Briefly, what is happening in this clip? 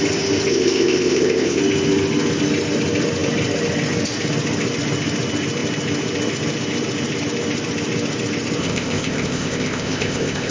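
A two-line kitchen towel and facial tissue making machine (CIL-AS-288B) running.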